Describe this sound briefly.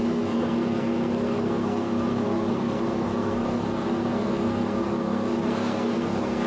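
EN57 electric multiple unit standing at the platform, humming steadily with several held tones.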